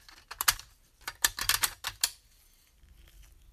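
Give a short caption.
Small hard parts of a tin toy bus model being handled and fitted together: bursts of light clicks and clatters, with small plastic seats set onto a thin metal floor plate.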